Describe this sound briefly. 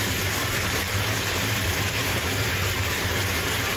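Lotus root slices and shredded dried squid being stir-fried in a wok with a wooden spatula: steady sizzling over a low, even hum.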